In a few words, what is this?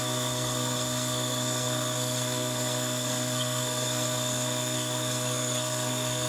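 machine spindle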